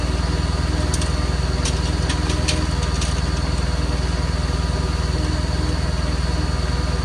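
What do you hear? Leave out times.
Tow truck's engine idling steadily, heard from inside the cab.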